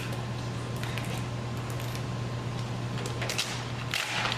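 Thick 5-mil vinyl wrap film rustling with faint scattered clicks as it is pulled and stretched by hand over a car hood without heat, a louder rustle about three and a half seconds in. A steady low hum runs underneath.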